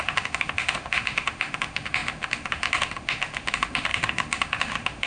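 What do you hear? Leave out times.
Steady fast typing on an LZ-IRON WK mechanical keyboard fitted with lubed Cherry MX Vintage Black linear switches, 55 g springs and a stainless steel plate.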